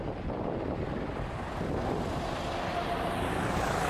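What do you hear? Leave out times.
Sodi RT8 rental karts' four-stroke engines passing on a wet track.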